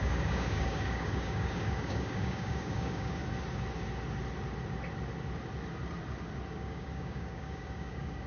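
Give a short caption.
Diesel-electric helper locomotive at the tail of a loaded coal train passing close by and pulling away. A heavy rumble of engine and wheels on rail carries a steady high whine.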